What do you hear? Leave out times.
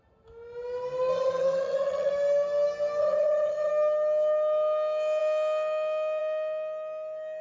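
Pole-mounted fire station siren sounding a volunteer fire call.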